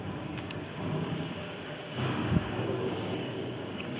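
Steady rumbling handling noise from a camera being carried along a walkway, with one low thump a little past halfway.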